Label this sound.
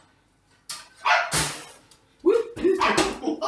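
dog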